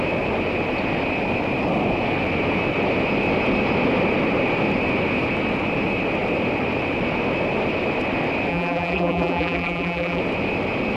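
B-52 mothership's jet engines running on the ground: a steady rushing noise with a constant high-pitched whine.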